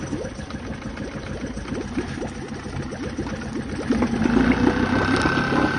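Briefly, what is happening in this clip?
Mercury outboard motor running just after being cranked.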